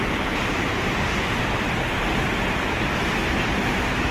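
Steady, even rushing noise of machinery running, with a brief louder sound right at the end.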